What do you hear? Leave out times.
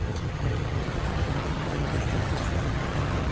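Steady rain falling, an even hiss with a few faint ticks of drops.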